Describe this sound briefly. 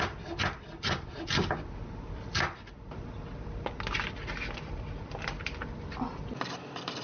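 Kitchen knife chopping green onion on a wooden cutting board: sharp knocks of the blade on the board in quick irregular runs.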